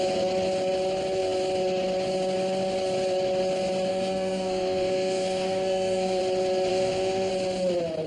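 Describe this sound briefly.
Crane hoist motor humming steadily while lifting a bathyscaphe on chains.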